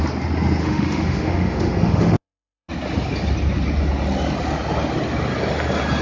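Diesel engines of concrete mixer trucks running as they pass, a steady low hum under road and traffic noise. All sound drops out for about half a second midway, then resumes.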